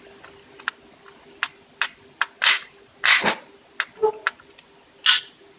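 About a dozen irregular sharp clicks and knocks from a screwdriver and the plastic LEGO Mindstorms EV3 brick being handled just after a screw is driven into its battery compartment. The loudest knocks come about halfway through and near the end.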